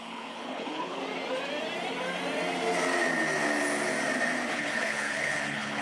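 London Midland Cross-City Class 323 electric multiple unit pulling away, its traction motors whining in a pitch that climbs steadily and levels off into a steady high tone about two and a half seconds in, getting louder as it accelerates.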